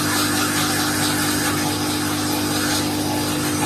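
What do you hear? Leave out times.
Submersible aquarium pump running with a steady electrical hum and an even whir of moving water.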